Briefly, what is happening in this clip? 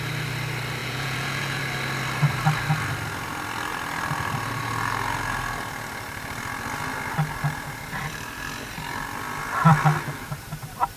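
Quad bike (ATV) engine running at low speed, its low drone wavering up and down in pitch with the throttle.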